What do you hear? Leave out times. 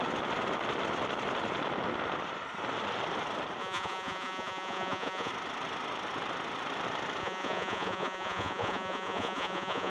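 Go-kart engine running hard on track, heard from the driver's seat with wind buffeting the microphone into a coarse crackle.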